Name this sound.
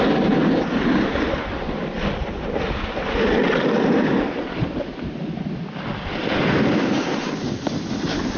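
snowboard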